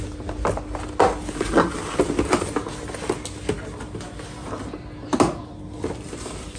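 Plastic lunch box lids being handled and pressed shut: scattered clicks and knocks, the sharpest a little over half a second in, again just under one and a half seconds in and about five seconds in, over a faint steady hum.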